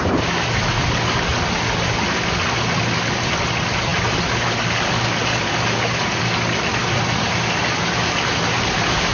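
A man's voice briefly at the start, then after an abrupt change a steady, even rushing noise with a faint low hum.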